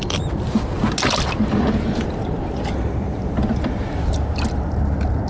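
Herring splashing as they are put into a plastic bucket of water, a few sharp splashes and knocks, the loudest about a second in, over a steady low rumble of surf.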